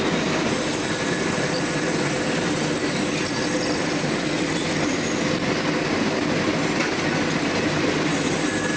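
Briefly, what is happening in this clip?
Automatic padlock-body machining line running: a loud, steady mechanical din of motors and metal parts working.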